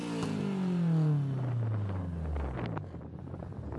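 Honda S2000's four-cylinder engine through a freshly fitted Spoon N1 quad-tip exhaust, its revs falling back from a blip over about two and a half seconds, then idling steadily.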